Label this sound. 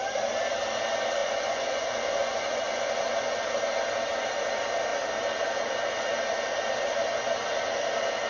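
hair dryer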